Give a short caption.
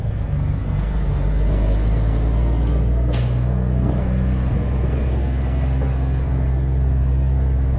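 Semi-truck's diesel engine pulling away and accelerating.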